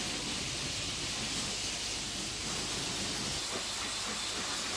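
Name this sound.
pressure washer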